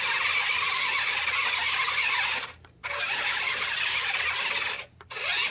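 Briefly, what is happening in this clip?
Ruko amphibious remote-control truck's electric drive motors and gears whining as it drives through snow, the pitch wavering with speed. The whine cuts out briefly several times and starts again.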